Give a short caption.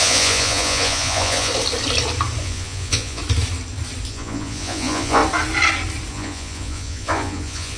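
Food frying in hot oil in a pan, a steady sizzle broken by occasional knocks and scrapes of stirring.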